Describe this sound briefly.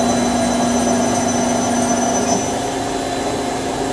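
Star SR-20 Swiss-type CNC automatic lathe running, a steady mechanical hum with several steady tones.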